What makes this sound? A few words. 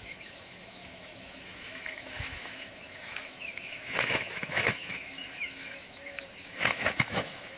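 fish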